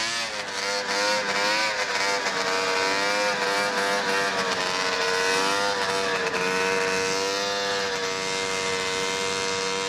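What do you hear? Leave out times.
1981 Arctic Cat El Tigre 6000 snowmobile's two-stroke engine running hard at high revs from on board while racing.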